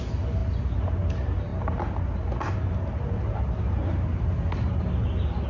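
Plastic golf discs being handled and set into a cart pouch: a handful of short, sharp clicks and knocks, the loudest a little over two and a half seconds in, over a steady low rumble.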